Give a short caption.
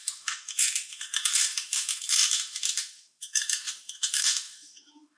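Makeup brush handles clicking and clattering against one another as the brushes are handled and set into a silicone cup.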